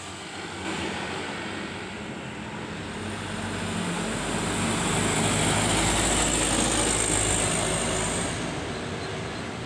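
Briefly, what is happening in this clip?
Road traffic passing at night: cars and trucks drive by one after another, the engines and tyres swelling and fading with each pass.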